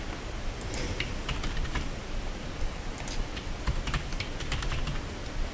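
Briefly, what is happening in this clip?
Computer keyboard typing: irregular clusters of keystrokes over a steady background hiss.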